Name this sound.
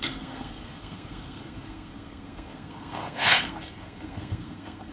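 room tone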